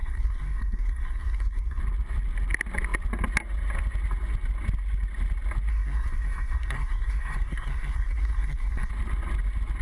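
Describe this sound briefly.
Mountain bike riding a dirt forest trail, heard through a handlebar-mounted camera in a sealed waterproof housing: a continuous heavy low rumble of vibration and tyre noise on the dirt.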